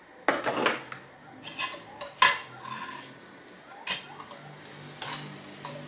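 Kitchen utensils clinking and knocking against dishes and pots: a handful of separate clinks, the loudest about two seconds in.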